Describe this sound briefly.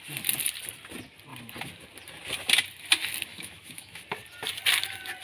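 Irregular knocks, scrapes and cardboard rustling as a glass-and-aluminium popcorn machine cabinet is pushed into a car's cargo area and packed around with cardboard.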